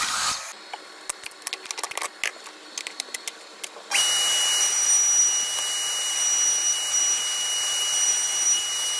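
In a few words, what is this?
router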